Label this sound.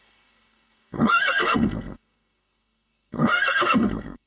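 horse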